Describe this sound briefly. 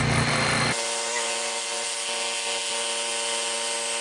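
A steady machine hum.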